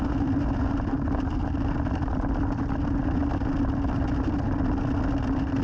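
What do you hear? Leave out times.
Electric drivetrain of a 1/14-scale Tamiya RC truck running on a concrete sidewalk: a steady motor and gear hum over tyre rumble, heard from on board.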